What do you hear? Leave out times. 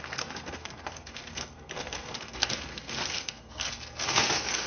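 Plastic bag of frozen diced potatoes crinkling as it is shaken and emptied into a bowl.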